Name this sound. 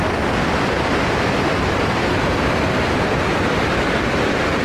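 waterfall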